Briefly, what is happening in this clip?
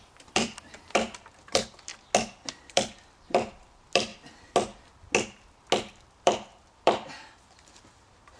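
Cold Steel Trail Hawk tomahawk chopping into a hard seasoned elm log.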